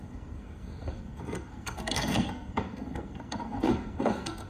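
Small plastic wire connectors being unplugged and a power supply board being handled: a scattering of light clicks and taps, the loudest two near the end.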